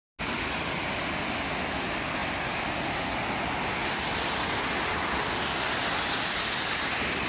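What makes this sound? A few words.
waterfall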